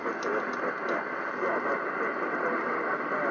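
A distant station's voice coming through the SO-50 amateur satellite's FM downlink on a Yaesu FT-847 transceiver's speaker: muffled, narrow-band speech buried in steady hiss, with a few faint clicks about half a second to half a second in.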